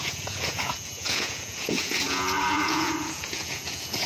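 A single drawn-out animal call, about a second long, starting about two seconds in. Under it are the light scrapes and knocks of a metal spoon scooping young coconut flesh from the shell.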